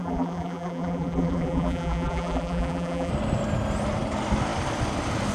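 Military jet engine noise: a steady, dense low rumble with a faint high whine that dips and rises about three and a half seconds in.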